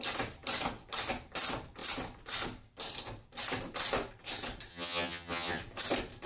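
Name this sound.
ratchet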